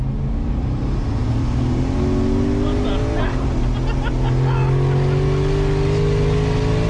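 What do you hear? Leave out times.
Mercury Marauder's modified 4.6-litre V8 under hard acceleration, heard from inside the cabin.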